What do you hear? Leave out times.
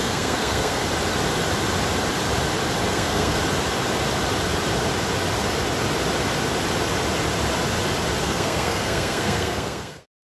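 Floodwater of the Doubs rushing over a weir in a steady roar.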